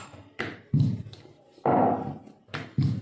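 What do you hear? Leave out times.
Wooden rolling pin rolling out puri dough on a marble board.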